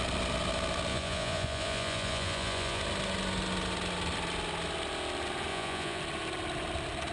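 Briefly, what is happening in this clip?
Electric RC helicopter (Align T-Rex 600 ESP) running with a steady high whine.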